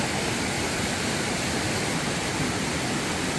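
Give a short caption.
Glacier-fed mountain river, the Matter Vispa, rushing fast over a rocky bed.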